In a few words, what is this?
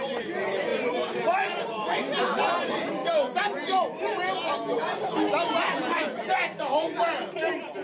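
crowd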